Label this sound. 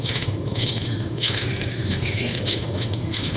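crackling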